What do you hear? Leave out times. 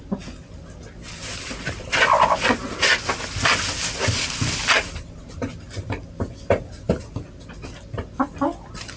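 Backyard hens clucking in short, irregular bursts, mixed with sharp clicks.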